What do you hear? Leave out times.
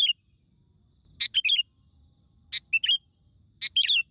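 Sooty-headed bulbul singing.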